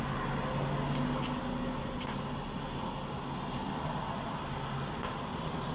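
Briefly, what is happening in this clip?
Handling of a phone in a Nillkin flip-cover case, with two short sharp clicks.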